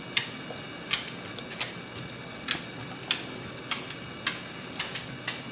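Combination dial wheels of a Master Lock real-estate key box clicking as they are turned step by step by finger: sharp single clicks at uneven spacing, about one or two a second. The dials are being decoded by feeling for the notch on the side of each wheel.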